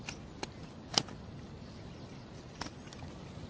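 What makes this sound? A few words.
clicks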